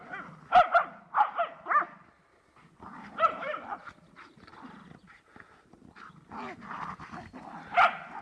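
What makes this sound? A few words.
dog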